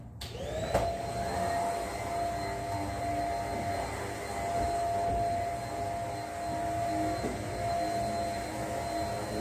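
Upright vacuum cleaner switched on about a second in with a click. Its motor spins up to a steady high whine and keeps running while it is pushed over the floor.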